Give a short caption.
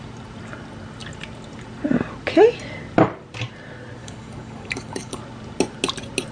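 A metal fork clinking and tapping against a ceramic slow-cooker crock while a cornstarch slurry is poured in and stirred into the simmering liquid.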